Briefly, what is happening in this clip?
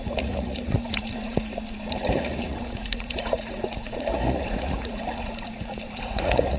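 Underwater sound picked up by a submerged camera over a coral reef.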